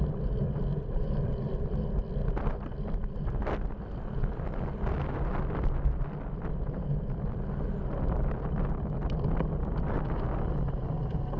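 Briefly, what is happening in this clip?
Wind rushing over the microphone of a front-mounted Cycliq Fly12 camera-light and road rumble from a moving bicycle, steady and deep, with scattered short knocks and rattles.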